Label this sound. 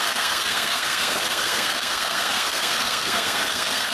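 train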